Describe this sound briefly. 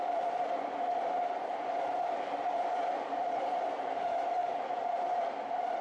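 Tokyo Waterfront Area Rapid Transit 70-000 series electric train running past, a steady high whine over the wheel-on-rail noise.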